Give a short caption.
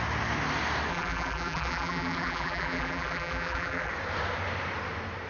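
SKD electric minibus driving slowly out of a garage and past.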